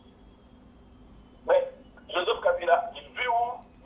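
A short stretch of speech heard over a telephone line, thin and band-limited, starting about one and a half seconds in after a faint hiss, in a few quick bursts of syllables.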